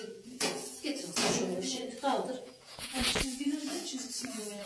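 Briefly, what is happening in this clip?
Sheet-metal stovepipe sections clanking and knocking as they are handled and fitted together.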